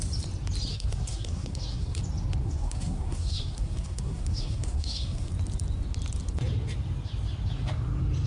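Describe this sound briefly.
Small knife dicing tomato and onion held in the hand, giving soft, irregular clicks and cuts, over a low outdoor rumble with birds chirping.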